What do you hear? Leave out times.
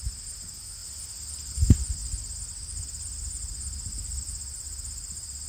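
Steady high-pitched chirring of crickets throughout.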